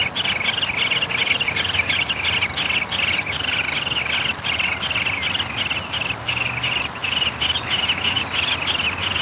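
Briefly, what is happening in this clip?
Downy woodpecker nestlings begging: a continuous, rapid, high chirping that keeps up without a break.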